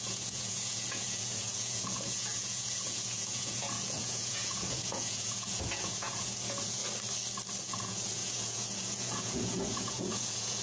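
Diced onion and ginger sizzling in a little oil in a stainless steel pot, stirred with a wooden spoon that knocks and scrapes against the pot. There is a louder knock near the end.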